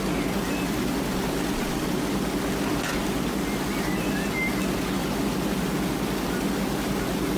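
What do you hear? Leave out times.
Steady hiss with a low, even hum underneath, broken by a handful of short, sharp clicks.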